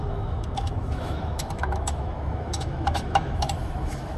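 Light, irregular metal clicks and scrapes of a screwdriver tip working inside a freshly tapped oil-pan drain-plug hole, picking out the metal shavings the thread tap left behind. The clicks stop a little before the end.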